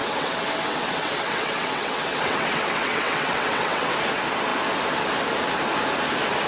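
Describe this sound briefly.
Airliner jet engines running steadily.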